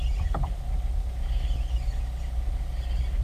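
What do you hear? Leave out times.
Wind buffeting an action camera's microphone on open water, a steady low rumble throughout.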